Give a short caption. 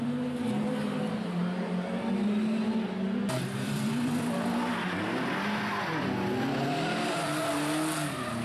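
Bilcross race cars' engines revving hard and dropping over and over as the cars slide one after another through a corner.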